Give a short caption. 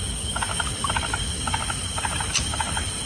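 Water splashing and trickling, with scattered sharp knocks, over a steady high-pitched chorus of night insects. The knocks and splashes are from working by hand in shallow water from a wooden boat.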